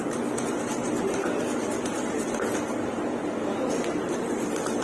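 Small wire whisk stirring pancake batter in a glass bowl: a soft, steady wet swishing, with one sharper light tick about two and a half seconds in.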